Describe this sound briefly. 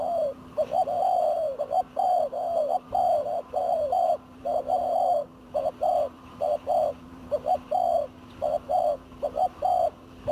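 Spotted doves cooing.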